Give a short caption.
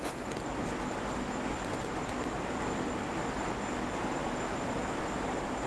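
Loud steady rushing noise with a faint low hum and a faint high whine, like a running fan or similar machine.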